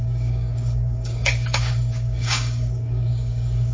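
A pastry brush dabbing egg wash onto soft risen bread dough, a few brief soft brushing sounds about a second and a half and two and a half seconds in, over a steady low hum.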